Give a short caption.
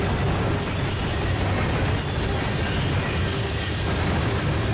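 Norfolk Southern freight train passing.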